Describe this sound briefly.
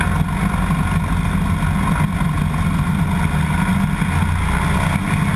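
Light floatplane's piston engine and propeller at full takeoff power, with the floats rushing through the water in heavy spray.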